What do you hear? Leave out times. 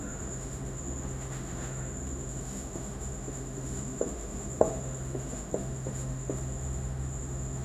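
Felt-tip marker clicking and scratching on a whiteboard as a word is written.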